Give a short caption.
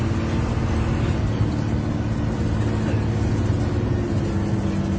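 Hino 1J bus engine running hard at steady highway speed, heard from the driver's cabin as a loud, even drone with a steady low hum.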